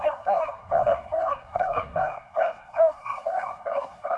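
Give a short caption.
Pack of beagles baying on a rabbit's track, the sign that the hounds are running the rabbit. It is a rapid, unbroken chorus of overlapping bays and yelps that starts abruptly.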